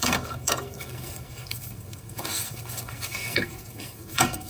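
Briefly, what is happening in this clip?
Scattered metal clicks and clinks of hand tools and engine parts as the water pump is worked loose and pulled off a Jeep Wrangler's 4.0 engine. A few of the knocks ring briefly.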